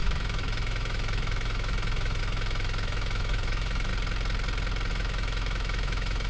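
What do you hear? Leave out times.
Hino Liesse bus's 4.7-litre J05D four-cylinder diesel engine on the move.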